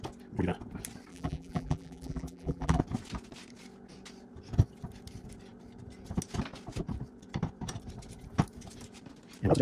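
Scattered light clicks and knocks of hands handling and fastening the metal hardware of a CNC machine's Z-axis assembly as it is fitted to its mounting plate. The sharpest knock comes a little before four and a half seconds in, over a faint steady hum.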